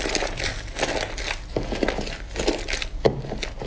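Thick slime squeezed and kneaded by hand, giving a close, irregular run of squelching crackles and small pops.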